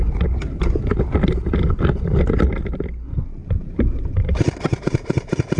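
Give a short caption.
Paintball markers firing.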